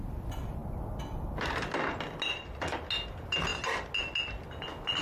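Crockery clinking: cups, saucers and a spoon knocked together in a quick run of light clinks, each with a short ring, starting about one and a half seconds in, as coffee is being made. Faint soft taps come before them.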